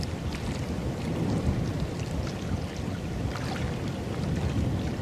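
Strong wind buffeting the microphone: a steady, gusting low rumble, with a few faint small clicks over it.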